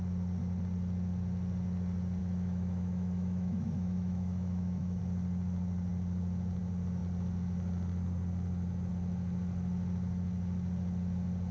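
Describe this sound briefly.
Beaver RX 550 ultralight's pusher engine and propeller running steadily in level flight, a loud drone held at one pitch.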